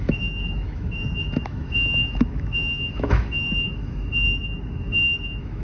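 Eurotunnel Shuttle compartment alarm signal played over the carriage loudspeaker: seven high-pitched beeps, a little over one a second. This is the alert that sounds when an incident is detected in the passengers' compartment. Beneath it runs the low rumble of the moving carriage, with a few knocks.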